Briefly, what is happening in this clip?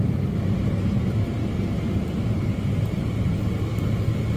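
Steady low hum of cabin noise inside a Lufthansa Boeing 747-8 parked at the gate with its engines not yet running.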